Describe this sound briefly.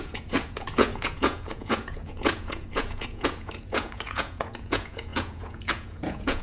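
A person chewing and biting food close to the microphone.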